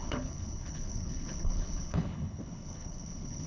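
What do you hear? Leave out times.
Aerial firework shells bursting: five sharp bangs at uneven intervals.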